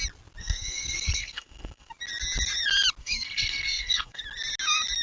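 Downy peregrine falcon chicks giving faint, high, repeated food-begging calls, each up to about a second long with short gaps, some dropping in pitch at the end, as the adult feeds them.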